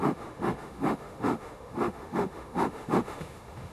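Bee smoker bellows being squeezed in quick, regular puffs, about two and a half a second, each a short rush of air blowing smoke into the hive entrance to calm the colony before an inspection.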